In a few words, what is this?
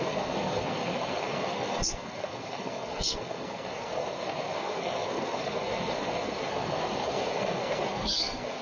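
seedeater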